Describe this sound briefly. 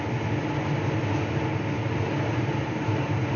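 Steady droning hum of a fan or blower running, with several steady low tones in it and no change in level.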